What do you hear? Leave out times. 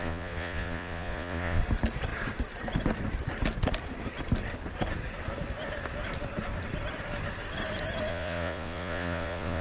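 Electric mountain bike rolling along a dirt singletrack: steady tyre and wind noise with frequent clicks and rattles from the bike over the rough trail.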